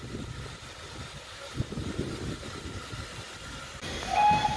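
LNER A4 Pacific steam locomotive rolling slowly past, a low uneven rumble. About four seconds in it gets louder and a steady high tone begins.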